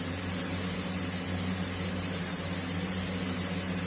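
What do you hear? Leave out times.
Airbrush spraying white paint with a steady hiss of air, over a constant low motor hum.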